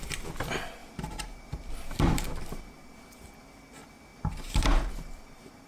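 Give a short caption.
Kitchen knife on a wooden cutting board: scattered knocks and taps as garlic cloves are crushed under the flat of the blade.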